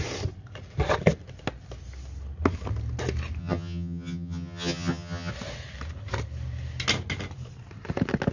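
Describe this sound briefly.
Cardboard and paperboard boxes being handled and scraped, with a box cutter slitting the tape on a small white box.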